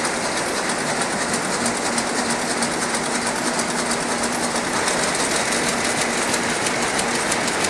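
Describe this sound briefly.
Many towel rapier looms running together in a weaving shed: a dense, steady mechanical clatter.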